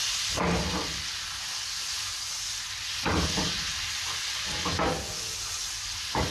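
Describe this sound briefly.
Lemon butter sauce sizzling steadily in a frying pan as it is stirred with a wooden spoon.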